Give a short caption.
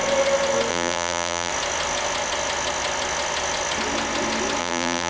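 An 8mm film projector running, a steady mechanical whirr with a fast, even clatter of the film transport.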